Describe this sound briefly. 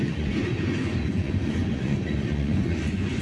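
Freight train of gondola cars rolling past close by: a steady rumble with the clatter of steel wheels on the rails, unchanging throughout.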